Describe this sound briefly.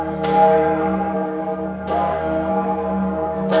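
The Salvator bell, a great church bell tuned to E-flat and cast by Oberascher in 1961, swinging on its own.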